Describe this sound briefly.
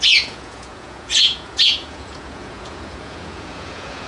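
Eurasian tree sparrows chirping.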